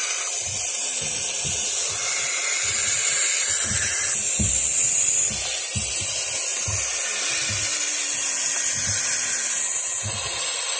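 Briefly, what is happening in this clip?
Barn owl chicks hissing continuously, the long breathy food-begging and warning hiss of young Tyto alba, with frequent dull low bumps throughout.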